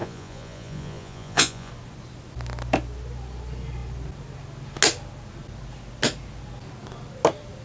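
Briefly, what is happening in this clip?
Battery spot welder firing through handheld electrode pens, welding nickel strip onto 18650 lithium-ion cells.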